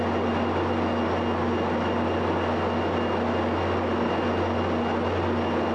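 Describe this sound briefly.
MBTA push-pull commuter train moving slowly past, pushed by an EMD/MPI F40PH-3C diesel locomotive. Its engine gives a loud, steady drone with a deep hum that does not change.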